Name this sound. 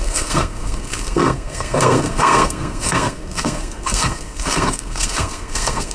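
cutlery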